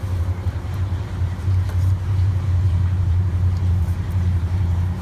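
Steady low hum, with a few faint light clicks from scissors snipping and handling thin krystal flash strands.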